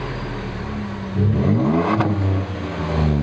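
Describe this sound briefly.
Ford F-150's 3.5L twin-turbo EcoBoost V6 through a Flowmaster American Thunder cat-back exhaust with a Super 40 muffler and dual tailpipes.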